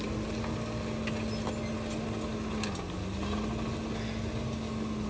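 Diesel engine running steadily, its pitch dipping briefly about two and a half seconds in and then recovering.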